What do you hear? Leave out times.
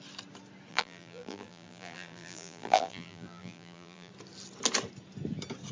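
Handling of hand tools on a wooden workbench: a metal try square, tape measure and pencil set down and moved on a pine board, giving a few sharp clicks and light knocks over a faint steady hum.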